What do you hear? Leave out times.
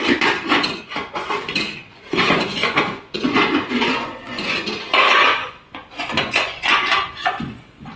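Stainless-steel ladle and slotted skimmer clattering and scraping against steel pots and an idli plate, a rapid, irregular clanking with a couple of brief pauses.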